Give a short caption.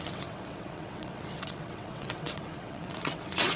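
Scattered clicks, crackles and scrapes of small objects being handled, coming in a few clusters over a steady low hum.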